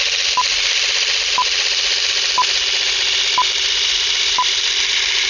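Film-leader countdown effect: a steady projector whir and hiss with a short beep once a second, five beeps in all.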